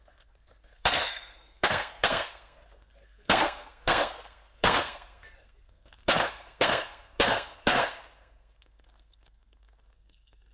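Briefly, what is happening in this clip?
Pistol shots fired in quick pairs and short strings, about two dozen in all.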